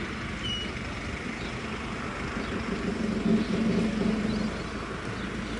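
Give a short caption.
Distant two-car Class 156 diesel multiple unit approaching along the line.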